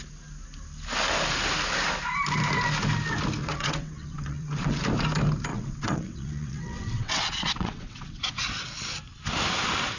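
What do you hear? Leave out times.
Farmyard chickens, with a rooster crowing, heard among a string of irregular sharp knocks and scrapes.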